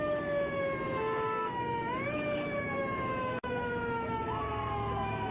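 Emergency vehicle siren in a passing parade: it winds up quickly, then falls slowly in pitch, three times, over a low vehicle rumble. The sound drops out for a moment about three seconds in.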